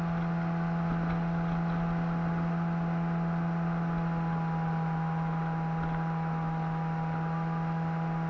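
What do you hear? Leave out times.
Boat outboard motor running steadily at cruising speed.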